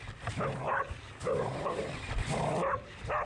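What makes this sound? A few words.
dog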